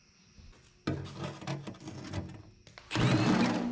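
Hand tools scraping and clattering against metal while the oil pan bolts are worked out from under the engine, starting about a second in and louder near the end.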